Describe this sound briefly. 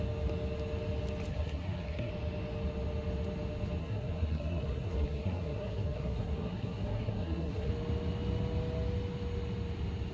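Cabin noise of an Embraer E175 regional jet with its GE CF34 turbofans running steadily: a low rumble and rush of air.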